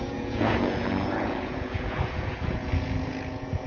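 An SAB Goblin electric radio-controlled helicopter in flight, its rotor and motor giving a steady pitched whine, with a louder whoosh of the blades about half a second in.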